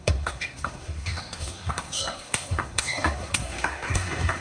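Table tennis rally: the celluloid ball clicking in quick succession off the rackets and the table, starting about a third of a second in with the serve. Players' shoes thud and squeak on the court floor between the hits.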